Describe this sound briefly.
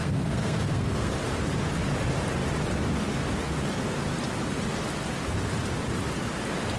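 Steady rain with low rolls of thunder swelling several times.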